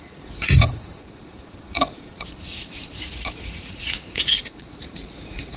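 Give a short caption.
Pokémon trading cards being handled.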